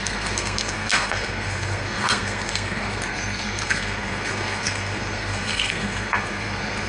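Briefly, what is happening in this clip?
A spoon stirring flour and water into dough in a bowl, with irregular sharp taps and clicks of the spoon against the bowl over a low steady hum.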